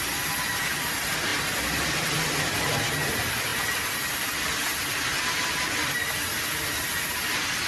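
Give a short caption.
Sawmill band saw running and cutting a log into slabs.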